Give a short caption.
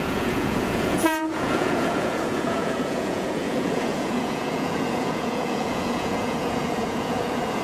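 Two EMD B class streamliner diesel locomotives, each with a 16-cylinder 567 engine, pass close by hauling a long train of quarry hopper wagons.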